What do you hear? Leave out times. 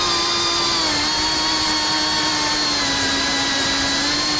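GEPRC Cinelog 35 cinewhoop's brushless motors and propellers whining steadily in flight.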